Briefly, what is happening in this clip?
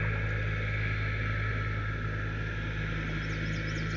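Small lake waves lapping and splashing against a rocky shore.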